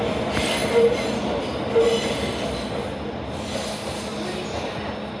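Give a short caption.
A locomotive-hauled delivery train of new Tokyu 5080-series cars, led by a hybrid locomotive, rolling past at low speed.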